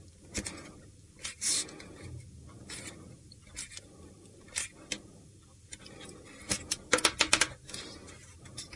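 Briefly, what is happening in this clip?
Tear-off adhesive tape being pulled from its roll and pressed along the edge of a cardstock strip: scattered small crackles and paper rustles.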